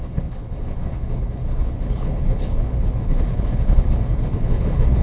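Low rumble and noise on a handheld microphone that slowly grows louder, with one sharp click just after the start.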